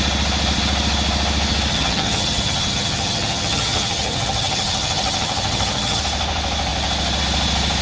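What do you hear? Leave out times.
Band sawmill running steadily while red mahogany timber is fed through its blade: a continuous machine drone with a thin high whine.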